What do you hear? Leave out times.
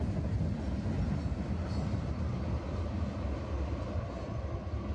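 Freight train of covered hoppers and tank cars rolling past, wheels clicking over the rail joints under a steady rumble.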